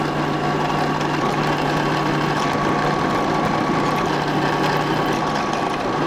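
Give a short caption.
Drill press motor running steadily with a constant hum while its bit drills into the side of an aluminum block.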